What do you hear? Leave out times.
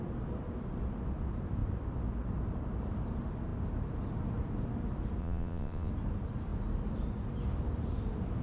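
Steady, loud low rumble of outdoor airport-roadway ambience.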